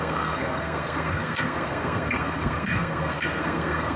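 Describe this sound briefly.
Hot oil sizzling steadily as a pakwan flatbread deep-fries in a kadhai, with a low steady hum underneath. Light clicks of metal tongs against the pan come now and then as the bread is turned.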